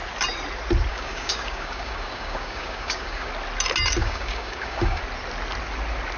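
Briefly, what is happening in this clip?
River water flowing steadily over a shallow bed, with birds chirping now and then.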